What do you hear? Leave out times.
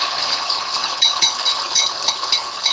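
Beaten egg frying in very hot oil in a nonstick wok as an omelette, sizzling.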